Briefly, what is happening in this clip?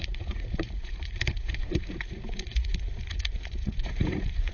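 Underwater scuffle as heard through a camera housing: irregular clicks and knocks over a low rumble.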